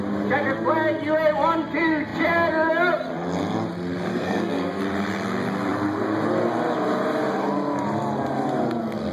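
Several figure-8 race cars' engines running and revving on a dirt track, their pitch rising and falling as the cars accelerate and back off. A voice is heard briefly about half a second in.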